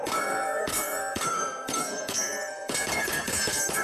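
A Sig P320 pistol with a Grayguns competition trigger firing a string of shots, each followed by steel targets ringing. The shots come about half a second apart at first, then in a quick run of rapid shots near the end.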